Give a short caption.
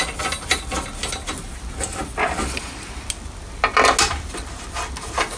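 Hex (Allen) key turning socket-head cap screws into an aluminium plate, a run of light metallic clicks and ticks.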